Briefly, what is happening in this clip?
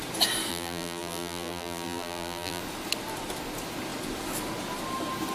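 Cabin noise of a Boeing 777-300ER rolling out on the runway just after landing.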